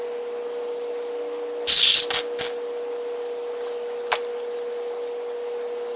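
A handful of plastic sewing clips clatters onto a cutting mat about one and a half seconds in: one short clatter, then two smaller rattles as they settle. About two seconds later comes a single sharp click, like a clip snapping onto the folded towel edge. A steady faint hum runs underneath.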